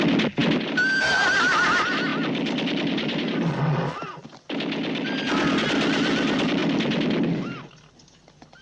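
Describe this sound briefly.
Long bursts of rapid machine-gun fire mixed with horses neighing and whinnying.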